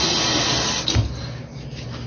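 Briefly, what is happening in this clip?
Tap water running into a bathroom sink.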